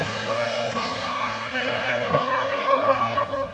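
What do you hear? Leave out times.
Ferrari three-seater Formula 1 car's V10 engine, first dropping in pitch as it slows.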